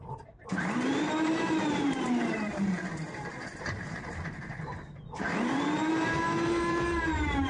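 Electric mixer grinder grinding roasted whole dry spices (dried red chillies, coriander seeds, cumin, black cardamom, black pepper) in two runs. Each run starts with the motor's whine rising quickly, then slowly sinking in pitch. The first stops about four and a half seconds in, and the second starts about half a second later.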